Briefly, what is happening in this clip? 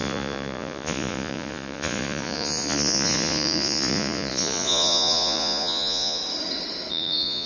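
Basketball bouncing on an indoor court, with sneakers squeaking and players calling out, all echoing in a large gym. There are sharp thuds of the ball early on and short high squeaks throughout.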